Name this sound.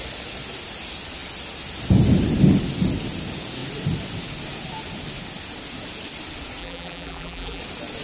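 thunderstorm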